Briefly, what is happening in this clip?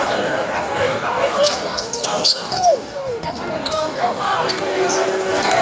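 Live basketball game sound in a gym: a basketball bouncing on the hardwood floor amid players' and spectators' voices calling out.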